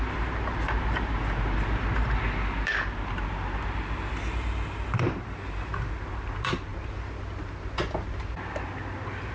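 Metal paint tins, clear coat and hardener, being opened, handled and set down on a workbench while mixing 2K clear coat: a few sharp clinks and knocks, the loudest about halfway through, over a low hum that fades out about two-thirds of the way in.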